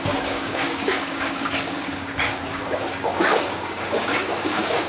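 Boston terrier paddling in a swimming pool: steady churning and splashing water from his strokes.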